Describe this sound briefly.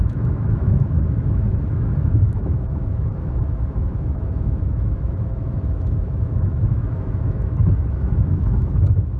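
Steady road and engine noise heard from inside a car travelling at freeway speed: a continuous low rumble with a faint steady hum above it.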